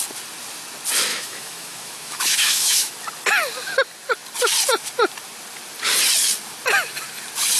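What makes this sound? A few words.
dog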